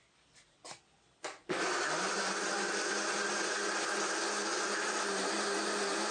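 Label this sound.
blender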